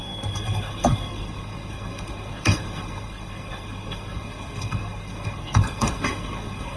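Computer keyboard keystrokes, a few scattered clicks as code is typed, with one sharper click about two and a half seconds in and a quick cluster near six seconds, over a faint steady hum.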